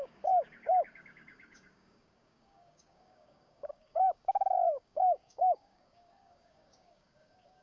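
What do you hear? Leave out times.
Spotted dove (cu gáy) cooing.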